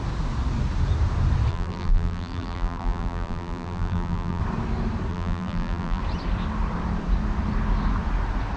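Outdoor ambience: a steady low rumble like wind on the microphone, with small birds chirping several times in short calls. A single thump comes about one and a half seconds in.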